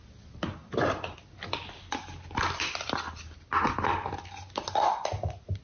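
Hands handling small plastic containers and a nail polish bottle: a run of clicks, knocks and rustles starting about half a second in, with one last click near the end.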